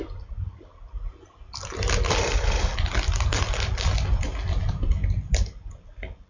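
Crisp packet crinkling as a hand rummages inside it: a dense crackle starting about one and a half seconds in and lasting about three seconds, then a few scattered rustles and clicks.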